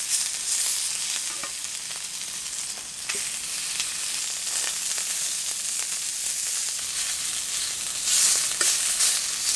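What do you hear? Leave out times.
Beef and green onion pieces sizzling in a carbon steel frying pan, a steady hiss of frying. A few light clicks come from tongs touching the pan as the meat is laid in and turned.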